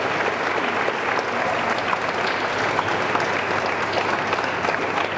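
Audience applauding steadily, many hands clapping at once to welcome a singer just introduced.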